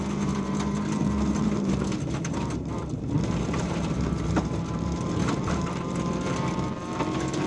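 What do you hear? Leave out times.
VW Polo 1.4 16V rally car's four-cylinder engine running hard, heard from inside the stripped cabin at speed on a gravel stage, with loose gravel rattling and ticking against the underbody.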